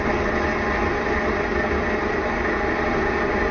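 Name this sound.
lathe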